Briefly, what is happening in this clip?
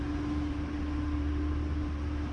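Haines Hunter 550C's engine running steadily at low speed, a constant hum with one held drone and no change in pitch.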